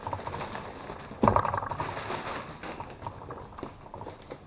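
Plastic courier mailer bag rustling and crinkling as a wrapped package is pulled out of it: a knock and a burst of crinkling about one and a half seconds in, then lighter scattered rustles.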